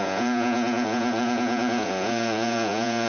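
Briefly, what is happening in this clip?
Gas-engine pressure washer running hard.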